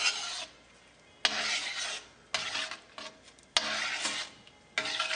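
A utensil scraping round the bottom of a stainless steel sauté pan, stirring spices into quinoa and vegetables in broth. Five rasping strokes come about a second apart.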